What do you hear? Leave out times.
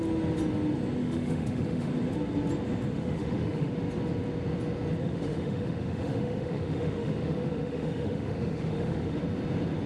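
Airbus A320 cabin noise on final approach, heard from a window seat over the wing: a steady rush of jet engines and airflow, with a steady engine tone running through it.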